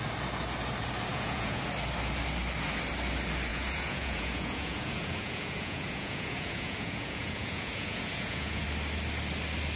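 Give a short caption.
City street traffic on rain-wet asphalt: a steady hiss of tyres on the wet road with engines passing.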